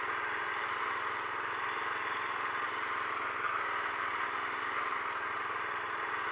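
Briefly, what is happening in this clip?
Agros heavy walk-behind tractor's small carburetted petrol engine running steadily under load as it pulls a plough through hard soil.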